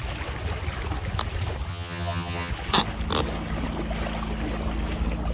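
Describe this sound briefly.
Water rushing and splashing along the hull of an inflatable kayak under way, over a steady low wind rumble.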